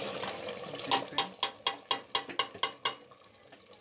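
A spoon stirring thick mutton gravy sizzling in an aluminium pot, then, about a second in, a quick run of about nine sharp knocks of metal on the pot, some four a second.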